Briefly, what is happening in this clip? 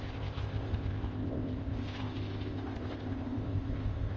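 A boat engine drones at a constant pitch, with wind buffeting the microphone and water washing along the hull.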